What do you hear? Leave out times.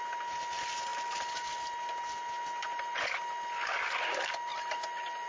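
Workshop handling noises: scattered light clicks and knocks as plywood pieces are moved about.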